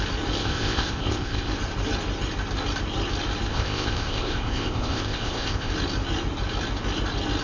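Tractor engine idling steadily, with a fast, even low throb.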